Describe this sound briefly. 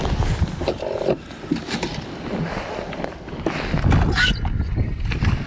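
Wind rumbling on the microphone over water lapping at a bass boat's hull, with scattered knocks and clicks of gear on the deck.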